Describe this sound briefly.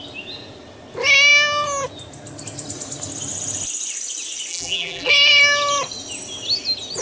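Domestic cat meowing.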